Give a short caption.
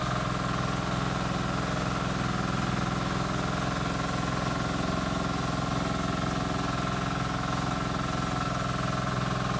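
Small stationary engine running steadily at a constant speed, driving a belt-driven rice milling machine.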